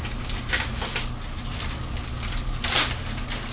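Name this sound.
plastic bag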